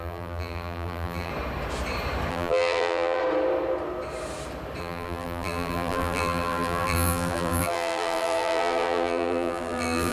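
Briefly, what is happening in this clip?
Amtrak locomotive horn sounding the grade-crossing signal, two long blasts, a short one and a final long one, as the train approaches the crossing.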